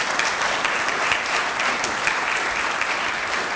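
Audience applauding steadily: many hands clapping in a dense, even patter, welcoming a speaker to the lectern.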